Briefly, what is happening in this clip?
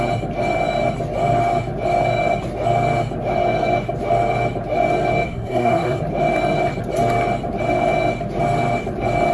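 Electrolux top-loading washing machine agitating clothes in soapy water.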